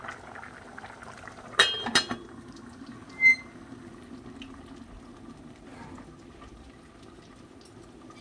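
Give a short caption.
A pot of food bubbling steadily at a boil.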